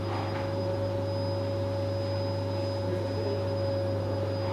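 Room tone: a steady low electrical hum with a fainter steady whine above it.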